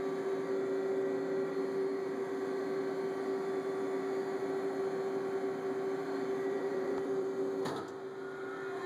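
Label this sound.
CNC mill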